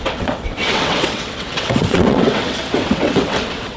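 Cardboard boxes and clutter being handled and moved: rustling and scattered knocks, with one sharp thud about two seconds in.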